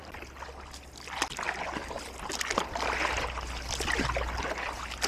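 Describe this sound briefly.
Sea water lapping and splashing around a surfboard, with scattered small splashes and a low steady rumble underneath.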